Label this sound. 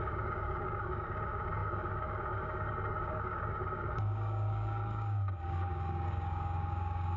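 motorcycle engine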